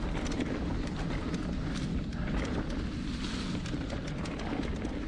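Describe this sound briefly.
Mountain bike riding fast down a rocky dirt trail, heard through a GoPro action camera's microphone: steady wind rumble with frequent clicks, knocks and rattles from the tyres and bike over rocks and roots.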